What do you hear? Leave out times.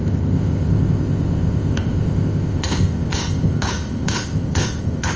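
Small hammer tapping a steel pin punch to drive the rear pin out of a Smith & Wesson M&P 2.0 pistol's polymer frame.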